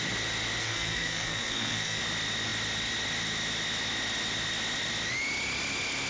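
Toy RC helicopter's electric motor and rotors whining in flight, heard close up through the onboard camera's microphone: a steady high whine over a rushing hum. Its pitch steps up slightly about five seconds in, and the whine stops shortly before the end.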